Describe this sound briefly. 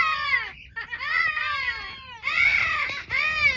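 Amazon parrots calling: about a dozen short squawking calls in quick succession, each rising and falling in pitch, with short gaps between them.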